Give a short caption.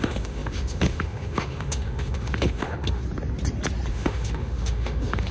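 Tennis balls being struck with rackets and bouncing on a hard court during a ball-feeding drill.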